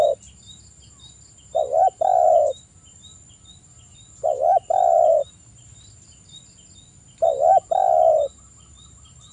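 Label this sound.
dove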